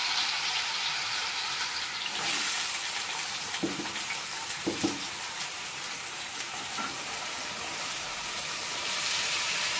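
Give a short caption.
Wet potato cubes sizzling in hot oil in a metal kadai.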